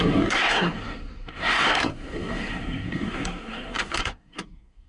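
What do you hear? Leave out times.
Hinged wooden worktop being swung up on folding metal brackets: rubbing and handling noise with two louder swells.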